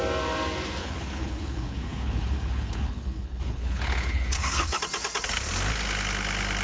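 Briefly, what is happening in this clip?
John Deere 329D compact track loader's diesel engine running at a raised speed.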